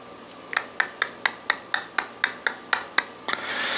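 A quick, even run of about eleven sharp taps, roughly four a second, followed near the end by a short rising hiss.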